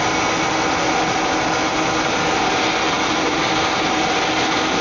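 Steady room hum and hiss with a few constant tones, unchanging throughout.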